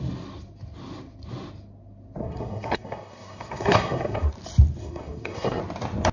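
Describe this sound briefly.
Household handling sounds: scattered knocks and thuds, like doors or drawers and objects being put down, with rustling between them over a faint steady low hum.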